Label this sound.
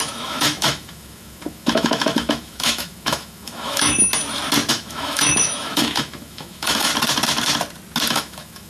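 typewriter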